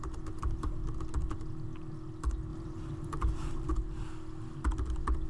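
Typing on a computer keyboard: irregular clicking keystrokes with short pauses between bursts, over a steady low hum.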